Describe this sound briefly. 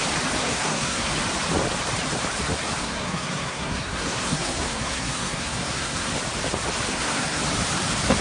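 Hurricane wind and storm-surge water rushing over flooded ground: a loud, dense, even roar.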